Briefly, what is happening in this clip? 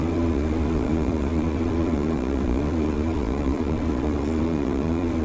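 Volvo B7TL double-decker bus's six-cylinder diesel heard from the upper deck, running steadily: a constant low drone with a steady whine over it. The bus has a blown exhaust.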